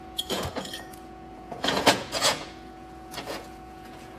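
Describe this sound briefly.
Aluminium plates being handled and set down on a steel welding table: sharp metallic clanks and clinks in a few clusters, over a faint steady hum.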